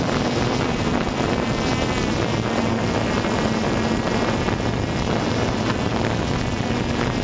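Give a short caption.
Multirotor drone's motors and propellers humming steadily, heard from the aircraft's own camera.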